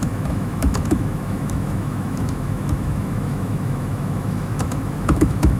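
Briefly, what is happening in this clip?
Typing on a computer keyboard.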